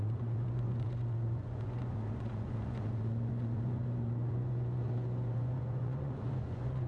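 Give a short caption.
2010 Mazda 3 with a Corksport dual aftermarket exhaust, heard from inside the cabin while cruising: a steady low engine and exhaust drone. Its pitch shifts up and down a few times.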